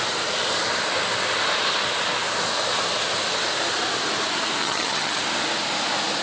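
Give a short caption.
Waterfall heard from right beside the falls: a steady, even rush of falling water and spray striking rock.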